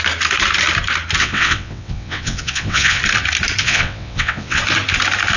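Typing on an AULA Wind F2058 mechanical keyboard with clicky blue switches, in rapid flurries of key clicks broken by short pauses.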